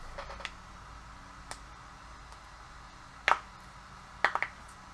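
A few sharp clicks of a computer mouse button: a faint one early, a louder one about three and a half seconds in, then a quick pair about a second later, over a faint low hum.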